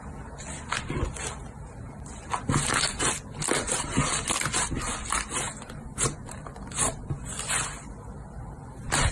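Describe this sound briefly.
Hands squeezing, folding and pressing slime: irregular sticky pops and crackles as air pockets burst. The pops come in uneven clusters, some sharp and loud.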